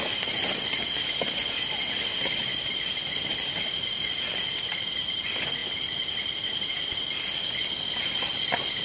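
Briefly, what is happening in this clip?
Night insects trilling steadily in several high-pitched continuous tones.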